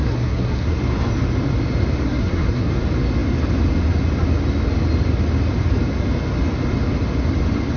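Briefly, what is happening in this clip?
Steady low rumbling noise that holds an even level throughout, with a faint thin high tone above it and no distinct knocks or splashes.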